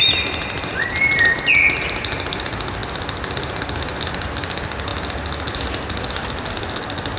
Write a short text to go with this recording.
evening ambience in between housing area and court district / job center, few people passing-by, blackbirds, distant train. the area seems deserted after business hours. (SD702, Audio Technica BP4025)